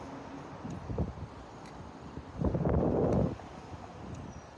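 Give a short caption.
Wind buffeting a ride-mounted camera's microphone aboard a Slingshot reverse-bungee capsule.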